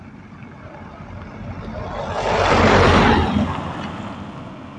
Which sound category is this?
Sound effects > Vehicles